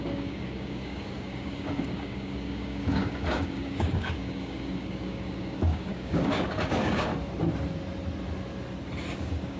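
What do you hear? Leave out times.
Tracked excavator's diesel engine running steadily while its steel bucket scrapes and knocks against a large rock and loose earth, giving repeated clanks and crunches.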